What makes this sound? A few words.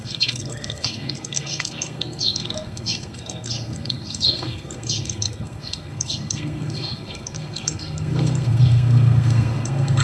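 rooster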